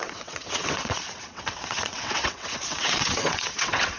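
Paper pages of a picture book rustling as they are turned and the book is handled, with small taps and a louder swish about three seconds in.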